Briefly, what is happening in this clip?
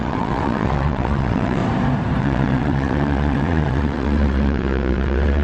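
Street traffic.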